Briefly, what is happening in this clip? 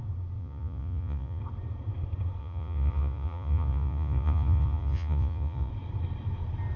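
G-scale model locomotive pushing a snowplow through deep snow, picked up by a camera riding on the train: a steady low motor-and-gear rumble with a faint steady whine above it and an occasional click. It starts suddenly and runs on without a break.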